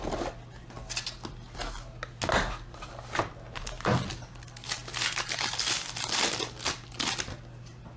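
Foil wrapper of a Panini football card pack crinkling and tearing as it is handled and opened, with a few sharp knocks, the loudest about two seconds in.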